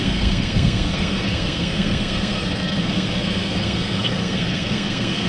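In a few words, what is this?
cat eating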